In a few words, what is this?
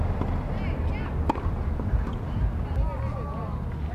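tennis racket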